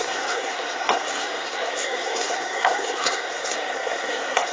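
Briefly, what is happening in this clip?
Scattered small clicks and knocks of hand work on a bare aluminium Ford Coyote 5.0 cylinder head.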